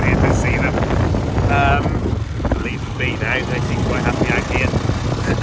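Wind buffeting the microphone in a steady low rumble, with short high-pitched calls over it and one longer, wavering call about one and a half seconds in.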